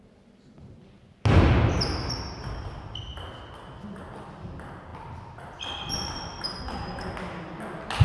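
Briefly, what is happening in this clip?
Table tennis rally in a gym hall: a plastic ball clicking sharply off bats and table, with short high squeaks of shoes on the floor. Later comes a denser stretch of rapid clicks and hiss, with voices in the hall.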